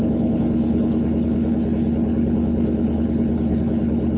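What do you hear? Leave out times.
Ford Mustang GT's 5.0-litre V8 on a cold start.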